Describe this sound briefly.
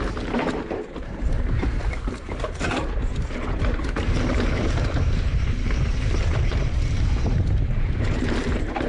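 Mountain bike riding dirt singletrack: a steady low rush of wind and tyre noise, with frequent clicks and knocks as the bike rattles over rough ground.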